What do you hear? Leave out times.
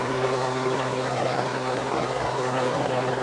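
Engine and propeller of a small high-wing light aircraft droning steadily in flight, heard from inside the cabin: a strong, unchanging low hum over a hiss of rushing air.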